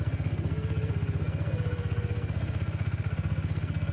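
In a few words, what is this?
boat engine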